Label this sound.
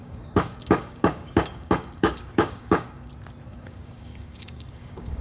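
knocks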